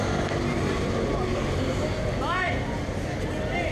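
Street traffic on a busy roadside: a steady low rumble of passing vehicles, with one brief voice rising and falling about two and a half seconds in.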